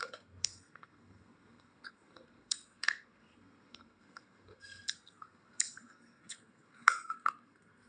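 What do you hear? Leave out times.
Slate pencil being bitten and crunched between the teeth.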